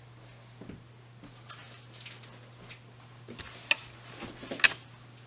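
Scattered light knocks, clicks and rustles of objects being handled and set down, the sharpest about four and five seconds in, over a steady low hum.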